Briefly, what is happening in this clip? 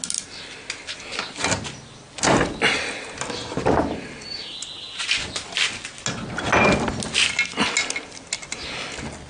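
Scattered metal clicks, clinks and knocks of a ratchet and 10 mm socket undoing the brackets on a Renault Logan cylinder head.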